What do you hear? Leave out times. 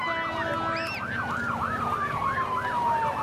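Several sirens sounding together: a fast, repeating yelp overlapping slow wails that sweep down and up in pitch.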